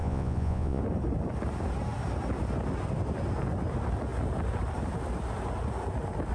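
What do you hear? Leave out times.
Saen Saep Canal passenger boat's diesel engine running steadily under way, with water rushing past the hull and wind buffeting the microphone.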